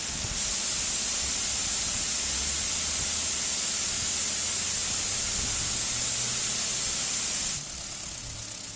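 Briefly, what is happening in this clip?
Lego Technic model V8 engine, driven through its cables, clattering as its plastic pistons and crank turn.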